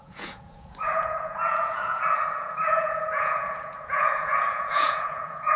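A pack of hunting dogs baying in chorus, several voices at different pitches giving long, overlapping calls, one after another: the drive dogs in full cry as they run a deer.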